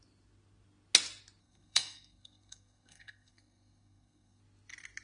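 An egg cracked against the rim of a bowl: two sharp knocks about a second in, under a second apart. A few lighter clicks follow as the shell is broken open.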